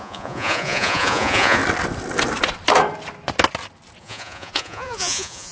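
Skateboard wheels rolling on rough pavement, broken by several sharp clacks of the board popping and landing, the loudest a little before three and a half seconds in. Near the end comes a short hiss from an aerosol can of silly string.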